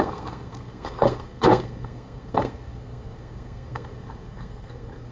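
Clear plastic bag crinkling in four short bursts as a handheld radio is pulled out of it, the third the loudest. Then faint small clicks as an antenna is screwed onto the radio.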